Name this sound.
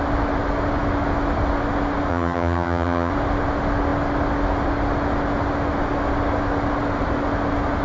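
background noise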